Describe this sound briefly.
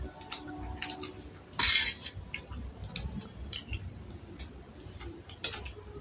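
Steel spoons clinking and scraping against a steel plate of pasta: frequent light clicks.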